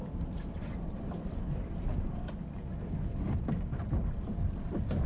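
Small fishing boat's engine running under wind buffeting on the microphone, with a few knocks between about three and a half and five seconds in as a lobster pot is hauled aboard over the gunwale.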